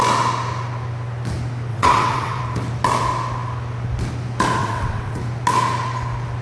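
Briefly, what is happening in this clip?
Pickleball rally.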